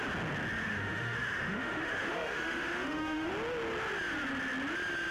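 Brushless motors and tri-blade props of a 6-inch FPV quadcopter (ETHIX KONASTY 2407 2200KV motors) whining in flight, the pitch rising and falling with the throttle, over steady hiss.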